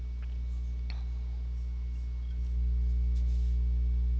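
Steady electrical hum with a faint thin high whine, the background of the recording setup, with a couple of faint clicks about half a second and a second in.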